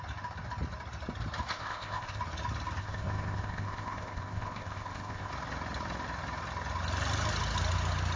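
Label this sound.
aircraft engine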